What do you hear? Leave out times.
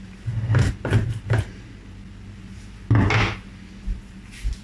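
Sencor Nutri Blend 1000 W personal blender blending chunks of carrot and banana into a smoothie.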